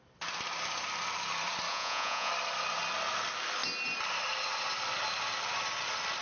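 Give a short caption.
Reciprocating saw cutting through a length of metal strut channel.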